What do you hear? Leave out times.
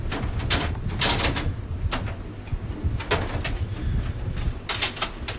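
Plastic DVD cases and discs being handled and rummaged through, giving sharp clicks and clacks in several quick clusters over a steady low rumble.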